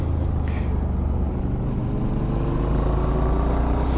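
Suzuki V-Strom 650 XT's V-twin engine running under way, with a steady rush of wind and road noise. Its pitch rises gradually in the second half as the bike accelerates.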